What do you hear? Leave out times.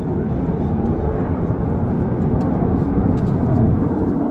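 Military fighter jet taking off and climbing away.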